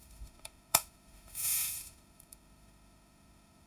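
Daisy Red Ryder BB gun being cocked between shots: a sharp metallic click about a second in, then a short rasping noise and two faint ticks.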